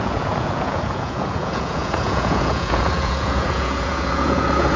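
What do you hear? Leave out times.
Motorcycle engine running while riding on a road.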